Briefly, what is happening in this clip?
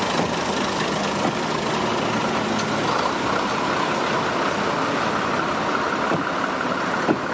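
British Rail Class 121 single-car diesel railcar running past at close range, its engine and wheels on the rails making a steady noise.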